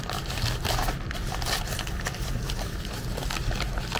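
A plastic mailing bag crinkling and rustling as hands dig into it and pull out a smaller packet, with irregular crackles and clicks.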